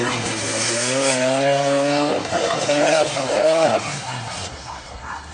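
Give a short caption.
Off-road 4x4 engines revving up and dropping back again and again as the trucks drive through a dirt competition course.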